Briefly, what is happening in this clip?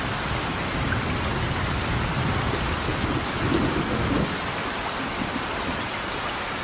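Steady rain hissing.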